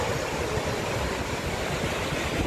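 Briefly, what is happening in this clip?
Steady, even rush of water from Niagara Falls.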